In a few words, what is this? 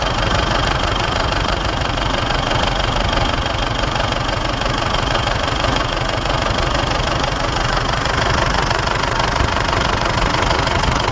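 tractor engine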